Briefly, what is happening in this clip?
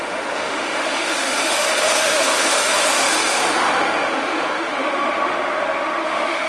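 MD 902 Explorer twin-turbine helicopter flying past and away.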